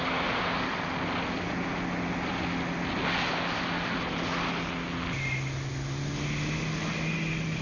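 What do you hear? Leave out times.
2019 Kawasaki jet ski engine running under way, over a steady rush of water and wind.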